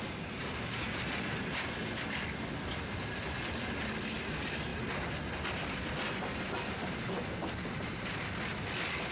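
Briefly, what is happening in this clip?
Freight train of covered hopper wagons rolling past, a steady loud rumble of steel wheels on rails with repeated clicks as the wheelsets cross rail joints.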